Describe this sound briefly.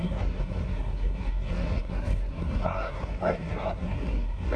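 Skydiving jump plane's engine and propeller drone, loud and steady, heard from inside the cabin with wind rushing in through the open jump door.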